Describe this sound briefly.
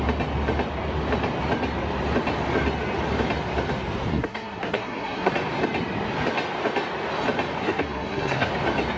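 Passenger coaches rushing past at speed close by: a steady heavy wheel rumble with rapid clattering over the rail joints.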